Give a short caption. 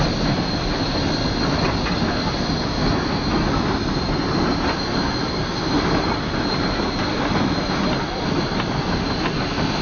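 A log train pulled by geared steam locomotives rolls past close by, with a steady clatter of the log cars' wheels on the rails.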